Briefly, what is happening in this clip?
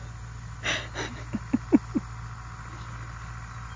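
English bulldog snuffling and snorting with its nose to the ground.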